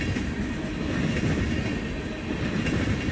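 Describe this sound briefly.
Steel wheels of a long train of tank cars rolling past on the rails.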